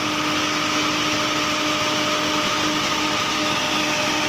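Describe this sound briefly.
Fortuner 100 kVA soundproof diesel generator set running steadily at constant speed after start-up, an even engine drone with a steady hum at a fixed pitch.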